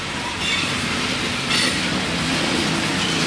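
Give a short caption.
Freight train of coal hopper cars rolling past: a steady rumble of steel wheels on rail with a few clicks over rail joints.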